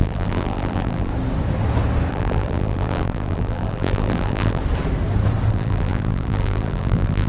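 Wind buffeting the microphone over water splashing and a speedboat's outboard motors running, a steady low rumble.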